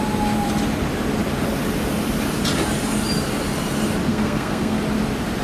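Covered freight wagons rolling past on the rails, a steady rumble of wheels and running gear, with a short squeak at the start and another brief high squeak about halfway through.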